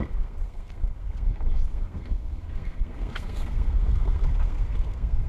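Steady low rumble of wind buffeting the microphone on an open boat on the river, with a faint hum underneath.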